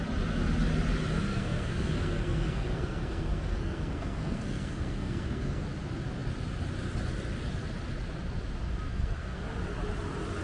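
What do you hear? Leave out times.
Steady road traffic on a busy city street.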